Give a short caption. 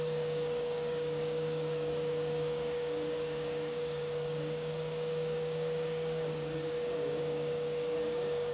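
Electric random orbital sander running on a wooden tabletop, with a steady high motor whine over a hiss. A lower drone underneath dips briefly a few times.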